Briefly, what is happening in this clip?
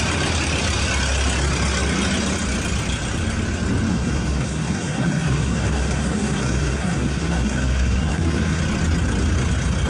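Air-powered underground mine train running through a rock tunnel: a steady low rumble under a constant wash of noise.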